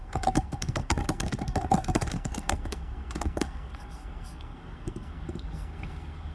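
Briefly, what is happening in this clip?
Typing on a computer keyboard.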